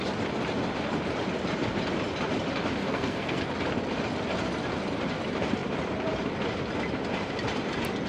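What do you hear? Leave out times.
Freight cars of a narrow-gauge steam train rolling past, wheels clicking over the rail joints.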